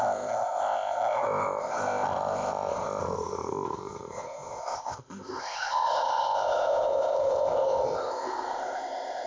Zombie Monster growl and scream
Zombie sounds with some pitch filters and dehumanisation effects
agony, anger, angry, growl, horror, mad, monster, rage, roar, torment, voice, yell